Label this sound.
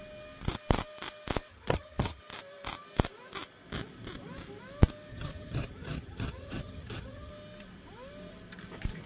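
spray bottle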